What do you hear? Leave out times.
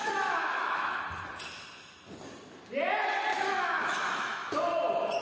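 Badminton play in an indoor sports hall: sharp racket strikes on the shuttlecock, with players and onlookers shouting and calling out loudly between and during rallies.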